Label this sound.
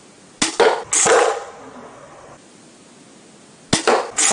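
crossbow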